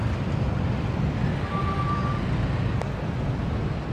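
Steady rumble of distant city traffic heard from a high rooftop, with a faint short high tone about two seconds in.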